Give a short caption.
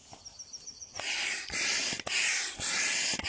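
Hand pump pushing air into a large vinyl inflatable duck.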